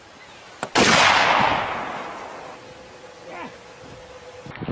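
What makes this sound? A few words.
rifle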